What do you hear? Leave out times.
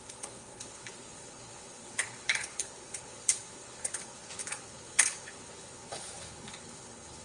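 Plastic Lego pieces clicking and rattling as a small Lego garbage cart is handled and tipped by hand into a Lego truck's hopper. Scattered sharp clicks.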